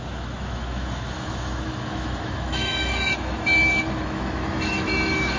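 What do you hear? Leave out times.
Heavy truck running on the highway with a steady low engine and road rumble.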